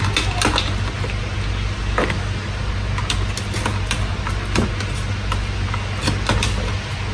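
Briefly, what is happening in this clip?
Plastic hand citrus juicer clicking and scraping as small lime halves are twisted and pressed on its reamer: faint, irregular ticks and small knocks, over a steady low hum.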